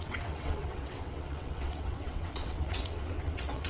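A few soft clicks and rustles as hands handle a small puppy, over a low steady hum.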